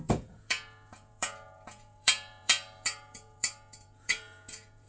Sound effects > Objects / House appliances
Pan Percussion
Sound created hitting metal sieve pan with spoon.
Kitchen, Metal